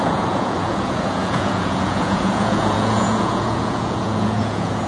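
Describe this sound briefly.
Street traffic.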